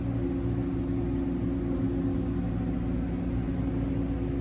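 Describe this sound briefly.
Touch-free car wash air dryer blowers running, heard from inside the car.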